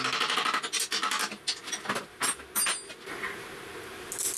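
Rapid clicking and light metallic clatter from hand work on the planer thicknesser's sprocket and feed drive for about a second and a half, then a few scattered clicks.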